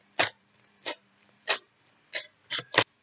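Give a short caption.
A deck of cards being shuffled by hand, giving eight short, sharp slaps of the cards at uneven intervals.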